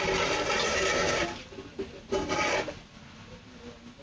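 Rasping scrape of something rubbed around inside a metal bowl on the floor: a long stretch of scraping, then a shorter one a second later.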